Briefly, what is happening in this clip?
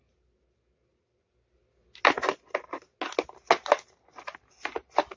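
A small yellow plastic tape measure handled over a plastic tool case.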